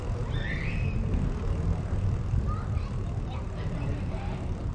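Steady low rumble of wind and road noise from a moving e-bike, with a short rising high chirp about a second in.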